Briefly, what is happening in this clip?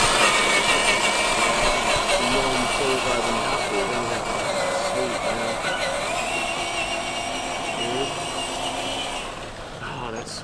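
Electric motor and gear drivetrain of a Traxxas TRX-4 scale crawler whining as it drives over grass and dirt, the pitch rising and falling with the throttle.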